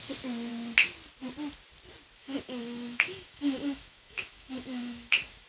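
Finger snaps keeping a beat, about one sharp snap a second, with a girl softly humming a tune between them.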